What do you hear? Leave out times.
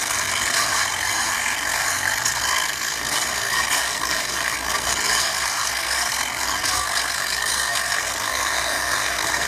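A large DeWalt angle grinder grinding a steel pipeline joint, a steady high whine over a gritty grinding noise.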